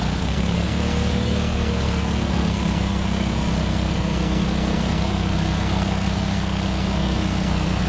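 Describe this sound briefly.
Off-road riding lawn tractor's engine running steadily.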